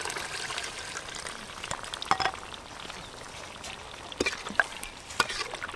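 Wok of frying mixture sizzling steadily as a milky liquid goes in, with a metal spatula stirring and scraping against the wok in several sharp clicks, most in the second half.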